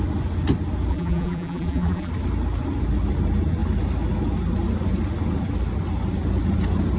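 Fishing boat's engine running steadily at low speed, a constant low drone under an even hiss of rain and water, with one sharp click about half a second in.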